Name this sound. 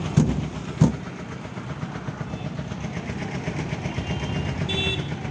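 machete chopping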